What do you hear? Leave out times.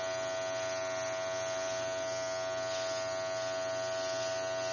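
Small makeup airbrush compressor running with a faint, steady electric hum, held at one even pitch.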